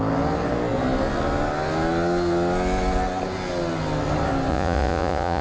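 Yamaha R15 V3's single-cylinder engine revving while being ridden. Its pitch climbs over the first couple of seconds, drops back about three and a half seconds in, then rises again near the end, with wind rush over it.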